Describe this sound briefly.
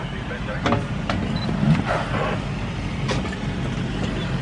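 Safari vehicle's engine running low and steady.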